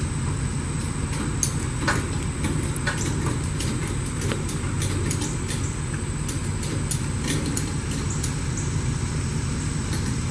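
A steady low engine rumble, level and unchanging, with scattered light clicks and ticks throughout and a faint steady high whine above it.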